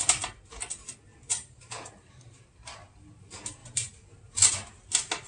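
Cat licking and chewing food from a plate: irregular sharp wet clicks and smacks, several louder ones near the end.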